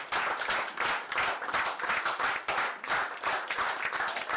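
Audience applauding, with dense, loud hand claps close by.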